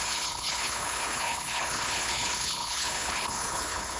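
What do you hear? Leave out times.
Airbrush spraying black paint onto a plastic fishing lure.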